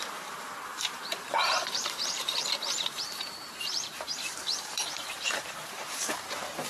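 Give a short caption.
Irregular metal clinks and knocks.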